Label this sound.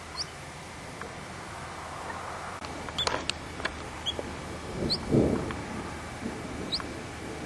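animal call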